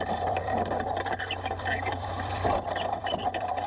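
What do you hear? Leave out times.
Cockshutt 1850 tractor engine running steadily under load as it pulls a multi-bottom plow through sod, heard from the plow close behind the tractor.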